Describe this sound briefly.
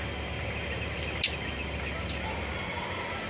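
Brown-chested jungle flycatcher calling.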